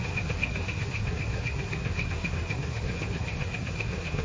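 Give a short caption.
Heavy diesel truck engine idling steadily through a split exhaust manifold (mani-wari), giving a rapid, even exhaust beat.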